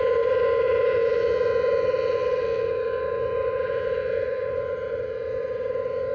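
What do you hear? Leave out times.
Federal Signal Thunderbolt 1003A outdoor warning siren sounding a steady, unchanging tone, the three-minute Alert signal of a tornado drill. Its rotating horn sweeps round.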